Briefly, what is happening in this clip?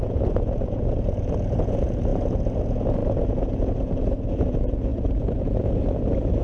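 Honda VTX1300C's V-twin engine running steadily as the motorcycle cruises, under a constant low roar of wind and road noise.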